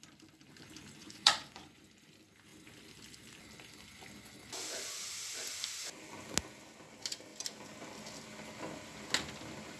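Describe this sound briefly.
Chopped onion and herbs frying in oil in a nonstick pan.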